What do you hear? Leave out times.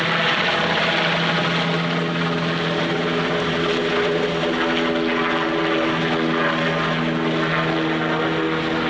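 NH90 military helicopter flying overhead: its twin turbine engines and main rotor make a steady, loud drone with several held tones that shift slightly in pitch as it passes and banks away.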